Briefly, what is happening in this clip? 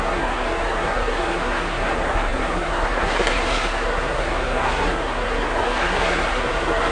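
Steady rumble of a frigate's machinery passing close by, with the rushing wash of her bow wave.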